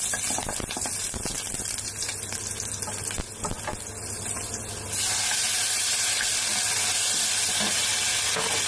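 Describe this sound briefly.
Onion pieces sizzling in hot oil in a nonstick frying pan, with a wooden spatula tapping and scraping as it stirs.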